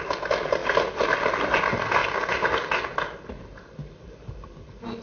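Audience applause in a snooker hall: a crowd clapping that swells quickly, holds for about three seconds and dies away.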